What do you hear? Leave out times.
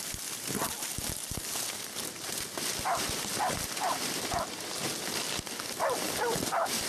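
Hog-hunting dog barking again and again, short calls that fall in pitch.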